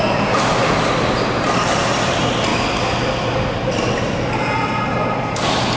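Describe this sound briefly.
Badminton doubles rally in a large echoing indoor hall: rackets strike the shuttlecock again and again, with short high squeaks of court shoes, background voices from players around the hall, and a steady low hum.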